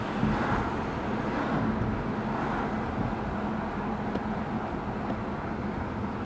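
Car driving through town traffic at about 40 km/h: steady road and tyre noise with a low hum.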